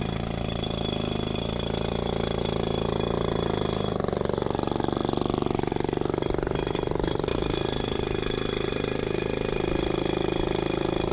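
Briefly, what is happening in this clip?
Rock drill hammering steadily as it bores holes into stone for steel rebar anchors.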